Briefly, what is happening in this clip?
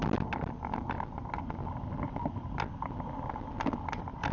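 Tornado full-suspension bicycle ridden over paving stones: the tyres rumble steadily while the frame, chain and shocks rattle and knock sharply at every bump.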